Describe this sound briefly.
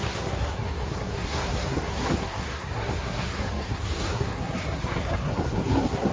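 Wind buffeting the microphone on a moving motorboat, over the steady rush of its wake churning the water.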